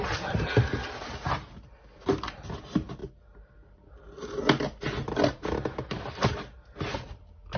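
Corrugated cardboard box being handled and turned over: irregular rustling, scraping and light knocks of cardboard, with a brief quieter pause a little past three seconds in.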